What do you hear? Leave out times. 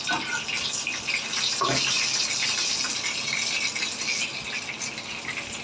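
Hot oil and butter sizzling and crackling in a non-stick frying pan as breaded chicken pieces shallow-fry, with a fresh coated piece laid into the fat.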